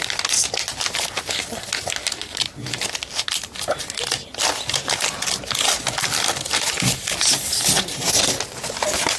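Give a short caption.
A sheet of lined notebook paper being folded and creased by hand into a paper fortune teller: irregular crinkling and rustling with many short crackles, coming and going.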